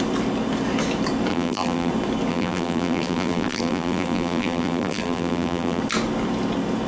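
A man chewing a mouthful of fried catfish, with a few short crunchy clicks over a steady low hum.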